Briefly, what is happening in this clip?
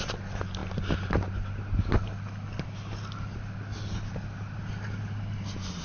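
Distant 4WD engine running at a steady low pitch as the vehicle comes back down a steep sand hill.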